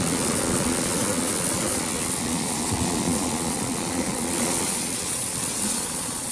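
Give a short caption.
Steady rush of sea surf and wind with no distinct events.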